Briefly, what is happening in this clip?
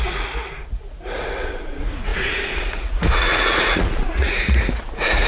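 A climber's heavy, close breathing: a few long breaths, with a few soft knocks of movement on rock.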